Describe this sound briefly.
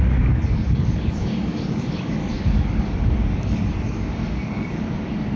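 Outdoor ambience.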